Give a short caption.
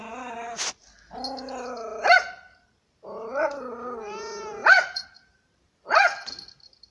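Domestic cat giving long warning yowls and growls at a dog, five drawn-out calls that waver up and down in pitch, several ending in a sharp, loud spit.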